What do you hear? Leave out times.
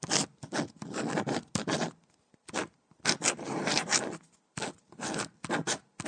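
Pen writing on paper.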